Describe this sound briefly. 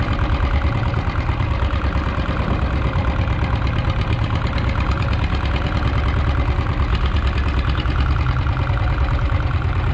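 Fishing boat's inboard engine running steadily at low revs, a constant low chugging.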